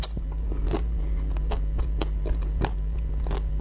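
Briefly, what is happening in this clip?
Crunching and chewing of frozen homemade ice cream: small ice cream cubes and a pink-coated ice cream bar bitten and chewed.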